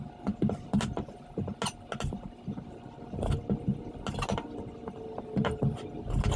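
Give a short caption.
Kitchen knife knocking and tapping on a plastic cutting board while beef roast is cut into chunks.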